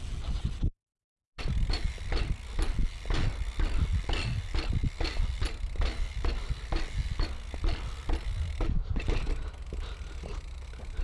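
BMX bike ridden fast over a dirt trail: tyres rumbling on the dirt, with regular sharp clicks rattling from the bike about two to three times a second. The sound drops out for a moment about a second in.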